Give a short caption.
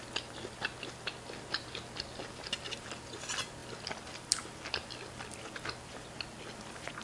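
Close-up chewing and eating sounds of a person eating skirt steak by hand: many small irregular mouth clicks and smacks.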